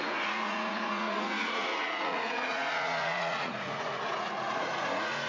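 Drift car engines revving hard on track, with the pitch holding, sagging about three and a half seconds in, then climbing again, over a hiss of tyre squeal.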